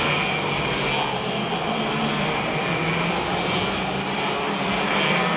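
Several two-stroke racing kart engines buzzing at high revs as the karts lap the track, their pitches wavering slightly as they pass.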